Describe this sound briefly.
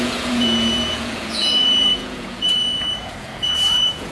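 Reversing beeper of a homemade solar-powered electric vehicle built on a mobility scooter.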